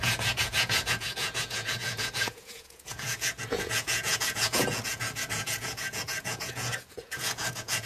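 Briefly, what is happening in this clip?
Wet-and-dry abrasive paper rubbed back and forth in quick strokes on a heat-treated steel knife blade, scouring off the forge scale.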